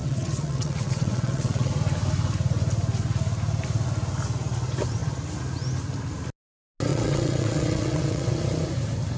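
A steady low engine hum, cut off completely for about half a second around six and a half seconds in.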